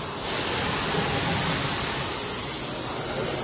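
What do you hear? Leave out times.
Oxy-acetylene torch flame hissing steadily as it heats a seized, rusted caliper bracket bolt to free it.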